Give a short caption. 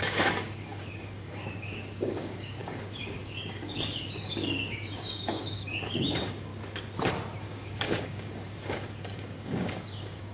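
Long-handled garden hoe scraping and chopping through soil and weeds in faint, irregular strokes. Small birds chirp now and then, over a steady low hum.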